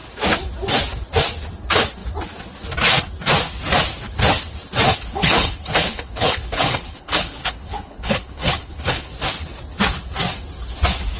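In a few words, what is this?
rake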